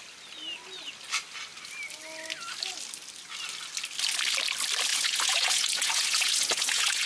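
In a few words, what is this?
water tap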